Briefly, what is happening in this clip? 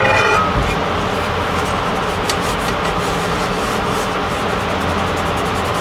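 Small metal camping cookware being handled and put away on a wooden table: a few sharp clinks of cups and lids, and two longer stretches of rubbing and scraping as pieces are wiped and stacked, over a steady background hiss.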